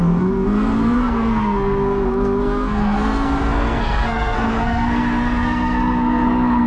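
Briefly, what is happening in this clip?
Naturally aspirated Honda S2000 four-cylinder engine heard from inside the cabin at speed on track. Its note drops low early on, climbs again, steps through gear changes, and holds fairly steady.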